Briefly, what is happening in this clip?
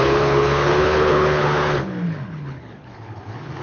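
Multi-engine supercharged modified pulling tractor at full throttle, its pitch climbing.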